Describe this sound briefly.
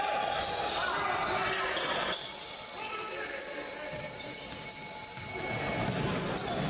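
Sound of a basketball game in a large gym: voices echoing in the hall and a ball bouncing on the hardwood court.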